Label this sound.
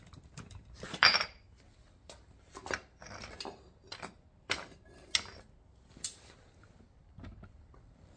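quenching ingot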